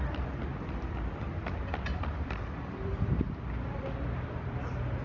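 Outdoor city ambience: a steady low rumble of distant road traffic, with a few faint short clicks.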